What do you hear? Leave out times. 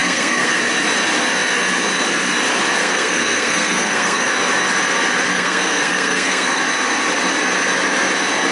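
Stick vacuum cleaner running steadily with a high whine over its motor noise.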